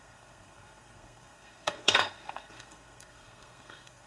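Fly-tying tools being handled and set down: a couple of sharp clicks about two seconds in, the second the louder, then a few faint ticks over quiet room tone.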